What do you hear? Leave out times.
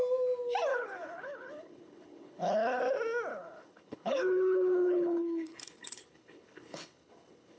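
Yorkie–Shih Tzu mix dog howling in a series of about eight long calls, each sliding down in pitch, broken by yips: an untrained, imperfect howl from a dog that doesn't yet know how to howl properly.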